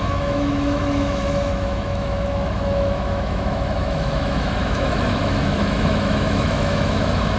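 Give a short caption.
LiuGong crawler excavator working as it digs: its engine running steadily.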